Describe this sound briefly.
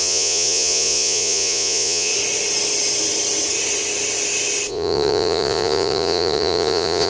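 Compressed-air blow gun hissing as it forces coolant out of a 2018 Toyota Corolla's radiator.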